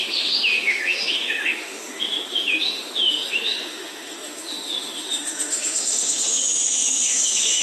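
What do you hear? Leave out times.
Small birds chirping and singing without pause, a busy overlap of quick trills and rising and falling whistles.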